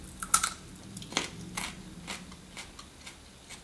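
Teeth biting into and chewing a raw, underripe green almond fruit: a string of short, crisp crunches, the loudest about half a second in, over a faint low hum.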